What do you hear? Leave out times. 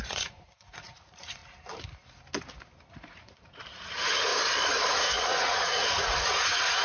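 A drill spinning a round scrub brush against a wet rubber car floor mat.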